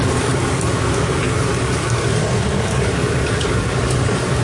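Food frying in hot oil in a pan on a gas stove: a steady sizzling hiss with a few faint scattered pops.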